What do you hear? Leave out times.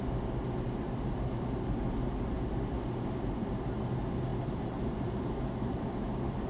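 Steady cabin noise of a McDonnell Douglas DC-9-51 airliner in flight, heard from a forward window seat: a constant low rush of airflow and the rear-mounted Pratt & Whitney JT8D turbofans, with a thin high tone held steady over it.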